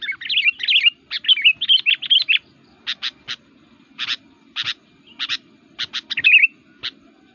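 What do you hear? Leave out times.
Sooty-headed bulbul calling incessantly in a fired-up, aggressive state: a rapid run of short sharp chirps mixed with bubbly warbled phrases.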